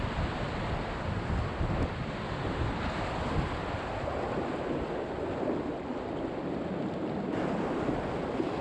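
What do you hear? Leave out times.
White-water river rapids rushing steadily and loudly around an open canoe as it runs down through them.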